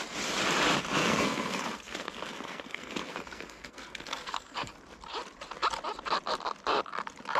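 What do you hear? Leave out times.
Close rustling and crackling as wild oyster mushrooms are picked by hand.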